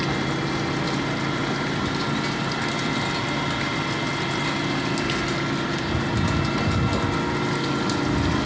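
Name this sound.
motor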